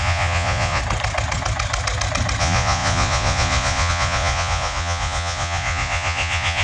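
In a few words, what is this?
tractor engine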